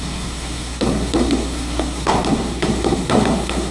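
Chalk tapping and scratching on a chalkboard as figures are written: a quick series of about a dozen sharp taps beginning about a second in.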